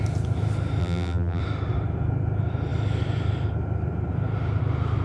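A man breathing close to the phone's microphone, a few slow breaths in a row, over a steady low rumble inside a car.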